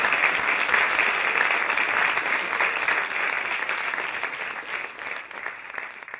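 Audience applauding, a dense steady clapping that thins and dies away near the end before cutting off.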